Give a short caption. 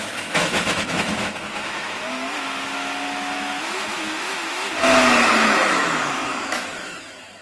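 Optimum 9900 commercial blender crushing ice and frozen fruit cubes with yogurt and milk.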